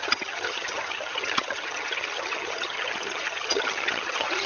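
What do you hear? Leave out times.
Shallow stream running and trickling over rocks, steady throughout.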